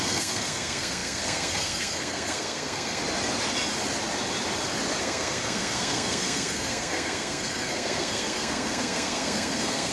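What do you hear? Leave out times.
A freight train's autorack and tank cars rolling past close by: a loud, steady noise of steel wheels running on the rails.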